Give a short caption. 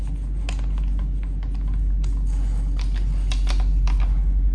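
Metal sockets and a socket extension clinking and clicking as they are handled and fitted onto the crankshaft bolt of a bare engine block.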